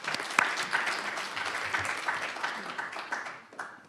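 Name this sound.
applause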